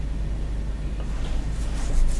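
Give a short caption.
Computer keyboard keystrokes.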